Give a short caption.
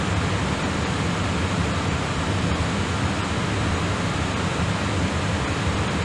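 Steady rushing hiss with a low hum under it, unchanging throughout: the background noise of an air traffic control radio recording between transmissions.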